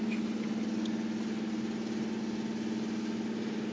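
A steady low hum of an engine running at idle, holding one even pitch throughout, with a few faint ticks over it.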